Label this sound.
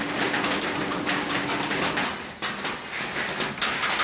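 angle grinder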